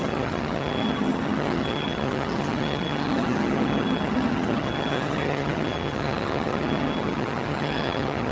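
Steady rushing background noise with a short, high-pitched beep repeating about once a second.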